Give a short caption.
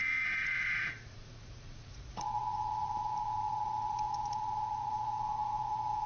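Emergency Alert System Required Monthly Test.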